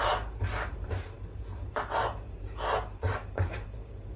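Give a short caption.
Kitchen knife slicing carrot into thin strips on a plastic cutting board: a dozen or so short, irregular cutting strokes over a faint steady low hum.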